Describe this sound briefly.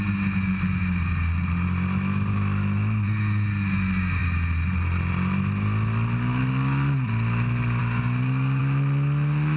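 190cc pit bike's single-cylinder four-stroke engine at full race pace, revving up along the straights, dropping at each gear change and falling off under braking into corners.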